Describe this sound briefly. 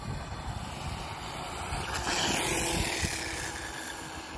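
Duratrax DTX 500 radio-controlled motorcycle riding on asphalt.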